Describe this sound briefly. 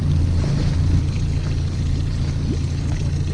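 Outboard motor of a small fishing boat running steadily, a low even hum, with light water and wind noise over it.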